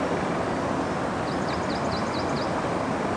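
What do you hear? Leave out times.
Steady noise of road traffic.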